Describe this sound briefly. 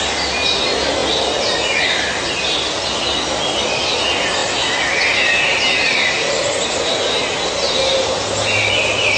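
Nature ambience: many birds chirping and calling in short, overlapping phrases over a steady hiss of background noise.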